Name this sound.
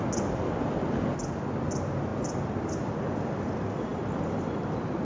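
cricket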